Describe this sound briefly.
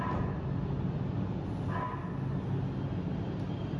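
Light rail train in an underground station.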